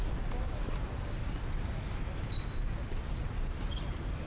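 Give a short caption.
Open-air ambience: a steady low rumble with small birds chirping now and then, short high-pitched calls scattered throughout.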